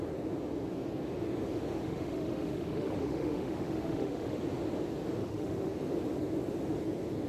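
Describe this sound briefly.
Steady, unbroken roar of surf breaking on a sandy beach.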